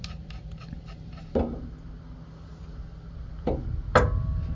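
Handling of an adjustable track bar: light clicks, a knock, then two sharper metal knocks near the end, the louder one leaving a short metallic ring.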